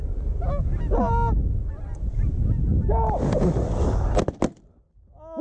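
Canada geese honking in flight: a few separate drawn-out honks over a heavy low rumble of wind on the microphone. About four and a half seconds in there are a couple of sharp cracks, the rumble cuts out, and one more falling honk follows.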